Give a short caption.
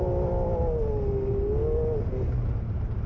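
Off-road vehicle engine revving up and down as it is driven across sand dunes, its pitch rising and falling continually and easing off briefly a couple of times. Heavy wind rumble on the microphone lies underneath.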